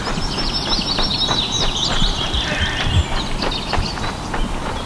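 A songbird twittering in quick runs of high chirps, fading out about four and a half seconds in. Soft, regular footsteps on a path run under it.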